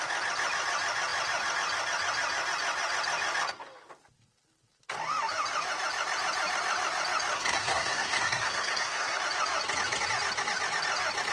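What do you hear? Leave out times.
Old tractor diesel engine, bare of its bonnet, running rough in a cold start, with a flame burning at the intake to help it fire and white smoke pouring out.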